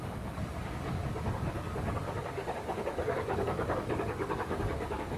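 Southern Railway rebuilt West Country Pacific steam locomotive 34028 'Eddystone' working a train away into the distance, its exhaust beating in a fast, even chuff that swells about three seconds in.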